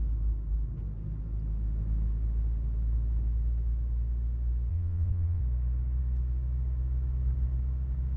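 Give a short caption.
Car cabin drone while driving: a steady, loud low hum of engine and road noise.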